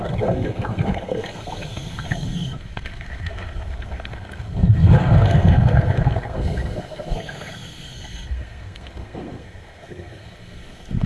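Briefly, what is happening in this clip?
Scuba diver breathing underwater through a regulator.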